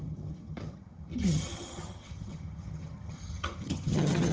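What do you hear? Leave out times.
Heavy 6-volt Trojan lead-acid batteries being worked loose and lifted out of a tractor's sheet-metal battery box. The battery cases scrape and clunk against the metal in several separate bursts.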